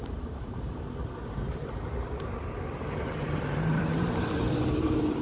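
Road traffic: a motor vehicle's engine running as it comes by, growing louder after the middle and at its loudest a little before the end, over a steady rumble of the street.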